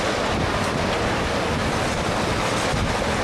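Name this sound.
wind and waves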